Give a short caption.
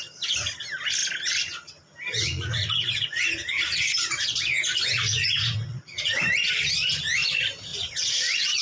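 Many kinds of caged birds in a mixed aviary calling at once: a dense, continuous chorus of squawks, chirps and short whistled calls overlapping without a break.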